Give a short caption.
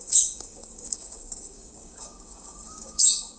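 Barbary doves flapping their wings in a wire cage as a hand reaches in.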